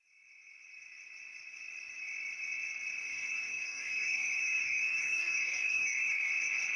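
High, steady insect trilling like a cricket chorus, fading in from silence and growing louder throughout.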